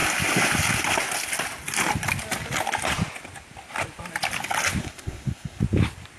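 Water splashing as a fish is hauled out of the river, then a string of irregular sharp slaps and knocks as the landed fish thrash and are handled on bare rock.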